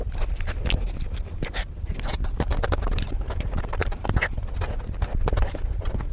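Close-miked eating sounds: a person chewing a mouthful of chocolate cake with rapid wet smacks and clicks of the mouth, and a metal spoon scooping chocolate sauce from a bowl.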